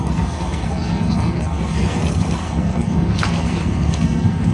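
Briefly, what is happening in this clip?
Steady low drone of a boat's engine with water rushing alongside, as on a lake boat under way.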